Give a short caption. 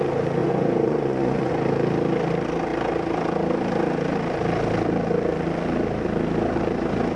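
Steady whirring hum of rotors in flight, several steady tones held evenly throughout with no change in pitch.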